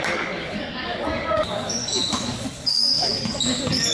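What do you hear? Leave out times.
Basketball game sounds in a gym: a basketball bouncing on the hardwood floor, sneakers squeaking and indistinct voices of players and spectators, all echoing in the large hall.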